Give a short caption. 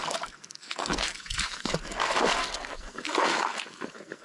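Wading footsteps in shallow lake water.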